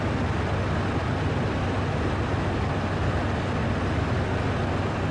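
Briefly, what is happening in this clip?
Steady airliner cabin noise at cruising altitude: an even rush of air and engine noise with a faint low hum.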